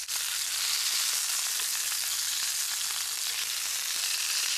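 Beef burgers sizzling in a Trangia frying pan over its burner: a steady loud hiss with small crackles.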